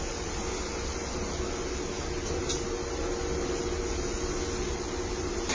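Universal testing machine's crosshead drive running steadily forward, a constant whir with a low hum, as it pulls a polymer strip apart in a tensile test. A faint click comes about two seconds in and again near the end.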